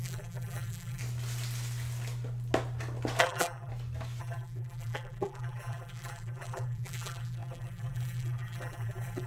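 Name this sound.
plastic wrapper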